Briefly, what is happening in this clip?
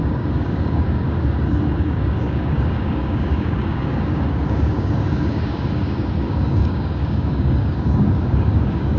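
Car driving at road speed: a steady low rumble of tyres and engine.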